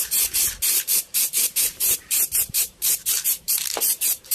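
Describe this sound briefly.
Black aerosol spray paint hissing from a Bosny spray can as it coats a motorcycle front fender. The hiss flutters in rapid short pulses throughout.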